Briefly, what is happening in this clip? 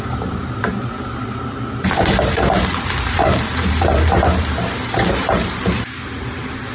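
Chopped onion frying in oil in a ceramic frying pan, stirred with a wooden spatula that scrapes and knocks against the pan.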